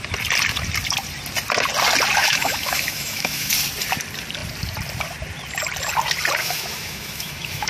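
Hands splashing and scooping in shallow muddy water, with irregular sloshes and one sharp splash about one and a half seconds in.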